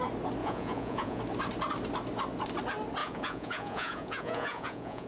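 Chickens clucking in a rapid, irregular run of short calls, thickest from about one and a half seconds in and thinning near the end.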